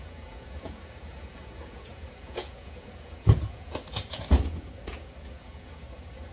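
Kitchen items being handled and set down at the counter, likely a cottage cheese tub and a measuring cup: a quick cluster of clicks and light knocks about one and a half to four and a half seconds in, with two dull thuds among them.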